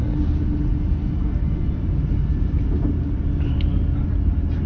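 Steady low rumble of a high-speed train heard from inside the passenger cabin while the train is moving, with a steady hum running through it.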